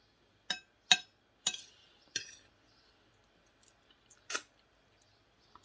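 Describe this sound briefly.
Metal spoon clinking and scraping on a ceramic plate while eating, seven sharp ringing clinks.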